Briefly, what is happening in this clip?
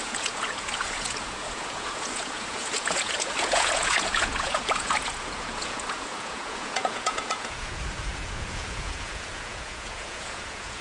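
Small stream running steadily.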